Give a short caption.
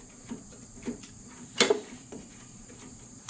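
Wrench and hands working a metal fuel-line fitting on an old compressor engine's carburetor, loosening it to disconnect the fuel line: a run of irregular metallic clicks, taps and knocks.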